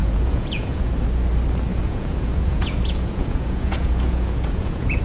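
Duckling peeping: about five short, high peeps spaced out over a few seconds, each dropping slightly in pitch, over a steady low hum.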